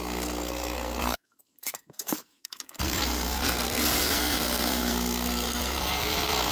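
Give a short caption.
Breville espresso machine's vibratory pump buzzing as it pushes descaling solution through during a descaling run.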